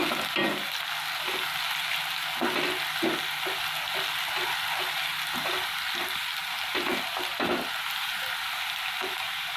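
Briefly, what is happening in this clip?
Chopped onion and cumin seeds sizzling in hot oil in a non-stick kadai, a steady hiss. A wooden spatula stirs through it, with scattered scrapes and knocks against the pan.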